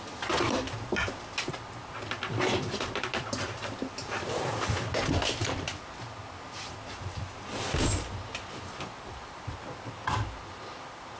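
Portable 12 V fridge/freezer's plastic case bumping and scraping as it is pushed and settled into a dinette booth: a run of knocks and rubbing sounds, a longer scrape later on, and one sharp click near the end.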